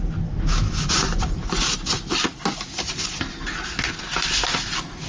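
Paper rustling and sliding: a handmade paper journaling card and envelope being handled and slipped into a paper pocket of a junk journal, in a run of short, irregular crisp rustles.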